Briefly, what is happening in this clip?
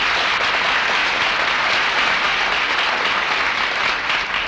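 Studio audience applauding.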